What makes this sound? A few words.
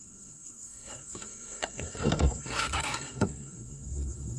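trolling motor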